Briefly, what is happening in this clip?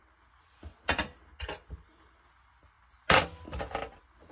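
Small silver bars clinking and knocking as they are handled.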